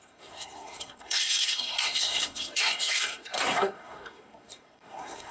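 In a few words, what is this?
rebar bending machine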